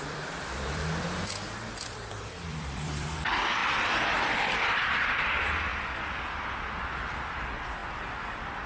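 City street traffic: vehicle engines running low with some rising and falling engine pitch, then a rush of vehicle noise that starts suddenly about three seconds in and fades away over a few seconds.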